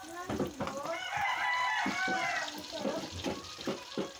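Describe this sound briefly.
A metal spatula clacking and scraping against a wok as the noodles are stirred, with many quick sharp knocks.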